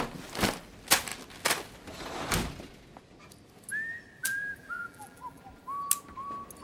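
A few short thumps, then someone whistling a short phrase of held notes that steps down in pitch.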